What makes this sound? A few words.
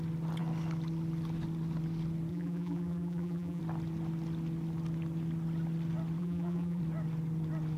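boat engine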